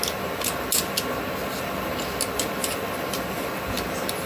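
Small clicks and taps of hard plastic from a Mattel Masterverse Thunder-Punch He-Man action figure being handled, the sharpest click about a second in. A faint steady hiss lies underneath.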